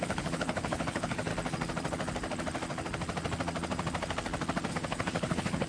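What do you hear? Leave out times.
Trophy truck's race engine held at high revs at full throttle, a loud, rapid pulsing exhaust note that stays steady in pitch and level throughout.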